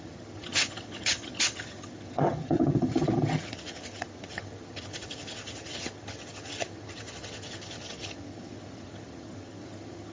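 Gel nails being rubbed with a lint-free nail wipe, a soft scratchy rubbing that stops about eight seconds in. Before it come three quick clicks and then a louder knock that rings briefly.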